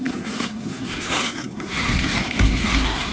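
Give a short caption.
Paper towel crumpling and rustling as it is folded and pushed in under a radio chassis.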